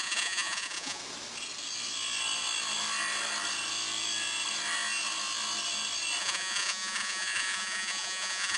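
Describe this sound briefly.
An 8-inch bench grinder's wheel grinding the square corners off a steel plate, a harsh, steady grinding in long passes.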